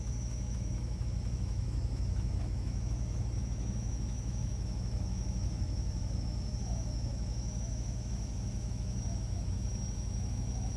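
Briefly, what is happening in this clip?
Purse seiner's engine and deck machinery running steadily: a constant low drone with a steady high-pitched whine over it.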